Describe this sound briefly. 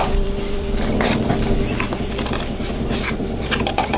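Light clicks, taps and rustles of baking containers and measuring spoons being handled on a table while baking soda is measured out.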